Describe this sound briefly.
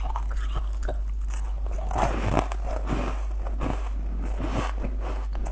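Frozen blue-dyed ice cubes bitten and crunched close to a lapel microphone: a continuous run of sharp cracks and crunching chews. A steady low hum runs underneath.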